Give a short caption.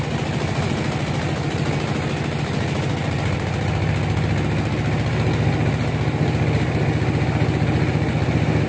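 Band sawmill running steadily as its blade cuts a slab from a teak log.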